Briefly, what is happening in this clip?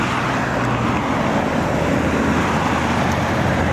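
Road traffic: cars, pickups and trucks driving past one after another, engines running and tyres on the road. Several pass-bys fall in pitch as vehicles go by.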